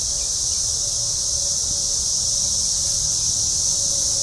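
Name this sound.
cicada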